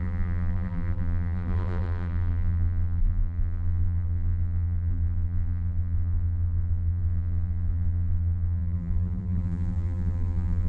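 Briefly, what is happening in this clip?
A car engine running with a steady low rumble and road noise, heard from inside a vintage car's cabin while driving.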